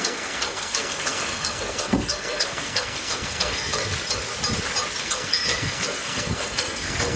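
Ox-driven wooden Persian wheel (rahat) turning over a well: a steady rush of water spilling from its chain of pots, over rapid, even clacking of the wheel and pot chain, with a few soft knocks.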